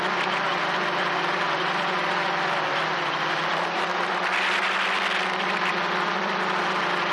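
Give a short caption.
Xiaomi Mi Drone quadcopter's electric motors and propellers buzzing steadily in flight, heard close up from the camera mounted directly beneath it. The pitch wavers a little as the drone flies.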